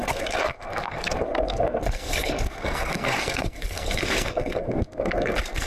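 Turbulent water splashing and churning around a camera being tossed in the waves, with frequent knocks and thumps on the microphone.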